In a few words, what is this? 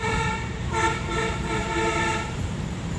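bus horn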